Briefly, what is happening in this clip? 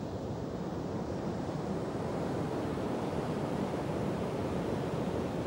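Sea surf breaking and washing around shoreline rocks, a steady rushing noise.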